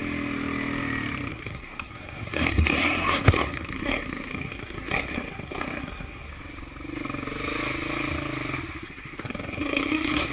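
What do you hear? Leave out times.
Kawasaki KFX400 quad's single-cylinder four-stroke engine revving up and down as it rides a rough dirt track, with rattles and knocks from the bumps and wind rumble on the helmet camera.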